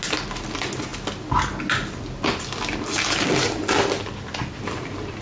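Clear plastic shrink-wrap being peeled off a small cardboard box and crumpled by hand: irregular crackles and rustles with a few sharper snaps, thinning out near the end.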